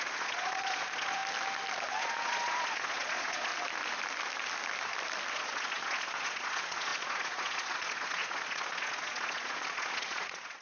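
Theatre audience applauding steadily after a dance performance, the applause fading out near the end.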